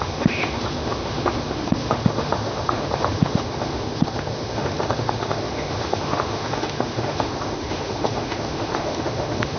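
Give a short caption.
A large pot of pork and eggs in thick black sweet rice vinegar sauce bubbling steadily on the stove, with occasional sharp pops.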